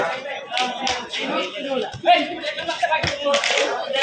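Voices calling out, broken by scattered sharp hand claps; the loudest clap comes about halfway through, and a quick run of claps near the end.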